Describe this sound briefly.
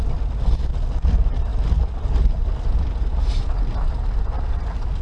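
Suzuki Jimny Sierra JB43 driving along a gravel road: a steady low rumble of its engine and tyres on the gravel, with scattered clicks and knocks from stones and rattles.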